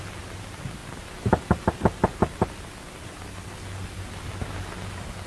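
Fist knocking rapidly on a wooden door, a quick run of about eight knocks about a second in.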